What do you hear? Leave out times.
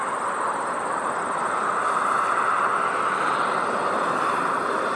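Jet engines of a narrow-body airliner passing.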